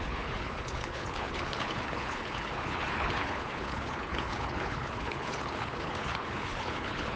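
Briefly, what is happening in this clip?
Steady rainfall, with individual drops tapping throughout and the rain swelling briefly a few times.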